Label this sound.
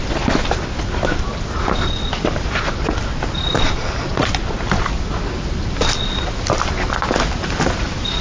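footsteps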